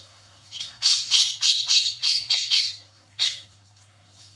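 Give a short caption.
Javan myna chattering in irregular bursts of harsh squawks and rattling notes.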